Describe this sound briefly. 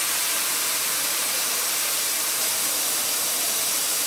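CNC laser cutting head cutting 20 mm brass plate: a steady, loud hiss of the assist-gas jet blowing molten metal through the cut.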